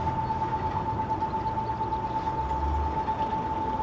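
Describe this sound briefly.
Engiro electric propulsion motor driving a narrowboat along at a steady speed: an unchanging high-pitched whine over a steady rushing noise.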